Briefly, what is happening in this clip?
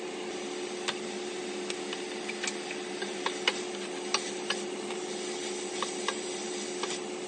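Beef and seaweed stir-frying in a stainless steel stock pot: a steady sizzle with scattered scrapes and taps of a spoon against the pot, over a steady low hum.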